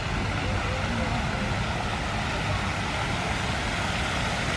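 Steady wind rumble buffeting the microphone, with faint distant voices in the background.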